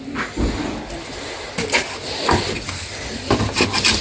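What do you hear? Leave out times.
Handling noise from a handheld camera being swung around close to shelves: rubbing and brushing with a few scattered light knocks.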